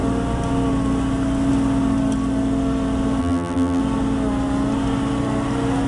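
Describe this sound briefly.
Excavator running steadily under load, powering a hydraulic dredge pump on its arm that is sucking up mud and throwing the slurry out.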